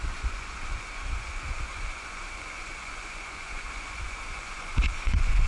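Steady rush of a small cascade pouring into a rock pool, with low rumbling on the camera's microphone, and two sharp knocks about half a second apart near the end.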